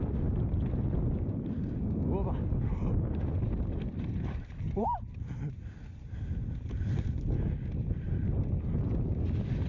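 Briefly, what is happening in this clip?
Wind buffeting the microphone of a camera on a fast downhill mountain-bike descent, over the steady rumble of knobby tyres on a dirt trail and the bike rattling over roots and bumps.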